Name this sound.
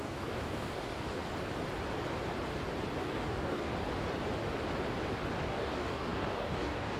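ambient noise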